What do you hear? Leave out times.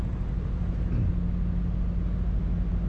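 Steady low hum of a running generator engine, over a constant rushing noise of falling water.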